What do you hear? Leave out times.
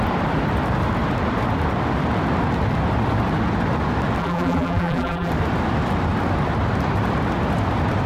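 Steady rain hiss mixed with city traffic noise from passing cars.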